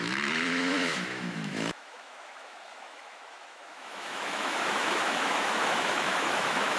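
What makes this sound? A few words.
motorcycle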